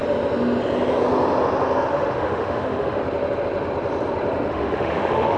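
Motorcycle engines idling steadily at a standstill, among them a Honda CBR500's parallel twin. Passing traffic swells twice, once about half a second in and again near the end.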